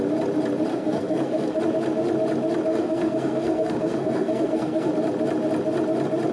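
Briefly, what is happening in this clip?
Janome 725s Sewist sewing machine running at a steady speed, stitching the final pass along a narrow rolled hem.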